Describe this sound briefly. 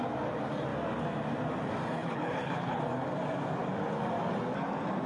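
A pack of banger-racing cars running together, many small car engines revving at once, their notes rising and falling over one another over a steady wash of engine and tyre noise.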